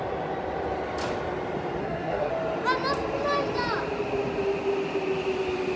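A Tokyu 9000 series commuter train standing at an underground station platform, giving off a steady hum and rumble, with a tone that slowly sinks in pitch over the last few seconds. A single click sounds about a second in, and a child's voice calls out briefly about two and a half seconds in.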